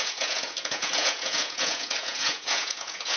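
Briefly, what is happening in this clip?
Black foil blind bag of a Funko Mystery Mini crinkling as it is worked open by hand: a dense, continuous stream of fine crackles that starts suddenly.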